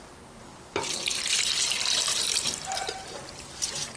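Water poured into a pressure cooker onto chopped cabbage and rice. A knock about a second in, then a steady pouring trickle.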